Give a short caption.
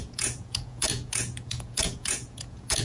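A 3D-printed flip dot being flipped back and forth with a momentary toggle switch.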